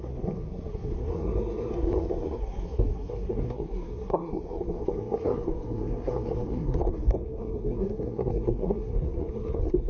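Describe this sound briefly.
Steady rumble and rattle of a cyclocross bike riding over bumpy grass, heard from a camera riding along with it, with a few sharp knocks from the rough ground.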